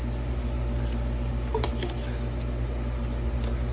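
A steady low mechanical hum, with a couple of faint taps about two seconds in from a wooden craft stick stirring epoxy resin in a clear plastic cup.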